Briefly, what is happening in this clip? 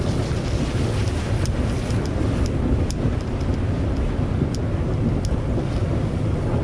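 A car driving over a rough, rocky gravel road with a shallow stream ford.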